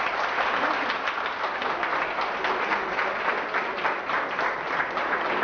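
A group of people applauding: dense, steady clapping.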